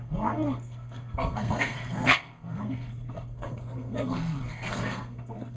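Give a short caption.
Two small dogs, an American cocker spaniel and a Shih Tzu, play-fighting and vocalising in short calls that bend up and down.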